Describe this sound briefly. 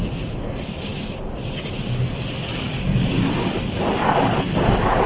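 Automatic car wash heard from inside the car's cabin: water spray hissing and streaming over the windshield and body.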